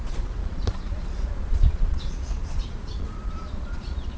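Outdoor futsal-pitch ambience: birds chirping several times, a single sharp knock about a second in, and a brief low rumble just before two seconds in, with faint distant voices of players.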